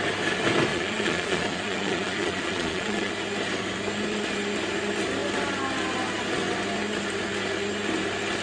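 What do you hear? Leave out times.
Personal bullet-style blender running steadily, blending frozen banana, dates and coconut milk into a smoothie.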